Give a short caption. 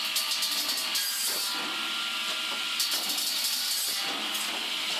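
GROWI firewood saw running and cutting logs with its circular blade, a steady machine noise with frequent irregular knocks as cut wood pieces clatter down the chute onto the conveyor belt.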